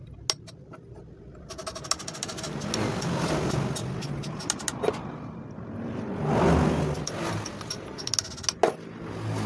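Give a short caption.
Road vehicles passing nearby, their rumble swelling and fading several times, with a few sharp metallic clinks of hand tools against a truck differential's gear carrier.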